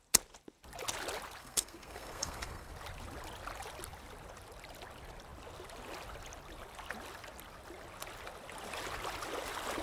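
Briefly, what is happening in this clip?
Footsteps on leaf litter, a series of crisp irregular steps.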